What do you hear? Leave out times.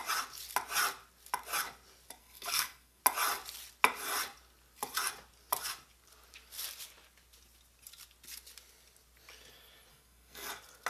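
Spokeshave cutting shavings from a hickory handle.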